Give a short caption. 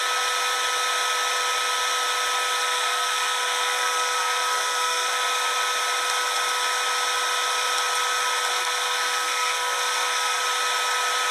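A small motor running with a steady, unchanging whir and several constant whining tones.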